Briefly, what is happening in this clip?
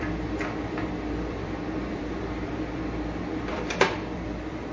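Steady mechanical hum in the room, with light clicks and clinks from a glass pan lid with a metal rim and its handle being handled.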